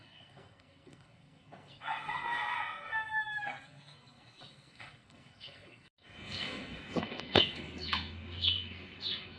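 A rooster crows once, a drawn-out call of nearly two seconds starting about two seconds in. In the second half, short high chirps and a few sharp clicks sound over a steady low hum.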